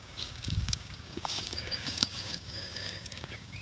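Grass and weeds rustling and crackling as a hand pushes through them, with a low thump just under a second in. Faint bird chirps sound in the background: a quick run of short high notes midway and a few sliding calls near the end.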